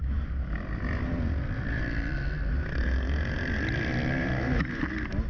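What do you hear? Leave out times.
Motocross bike's engine revving hard, its pitch rising and falling over and over as the rider works the throttle and gears.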